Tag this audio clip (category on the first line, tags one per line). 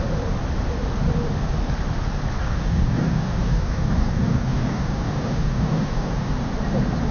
Soundscapes > Nature
alice-holt-forest
Dendrophone
field-recording
modified-soundscape
raspberry-pi
sound-installation
soundscape